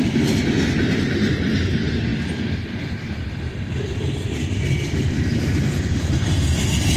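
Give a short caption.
Freight cars of a mixed manifest train rolling past: steel wheels rumbling and clicking over the rail joints, the rumble swelling and easing as different cars go by.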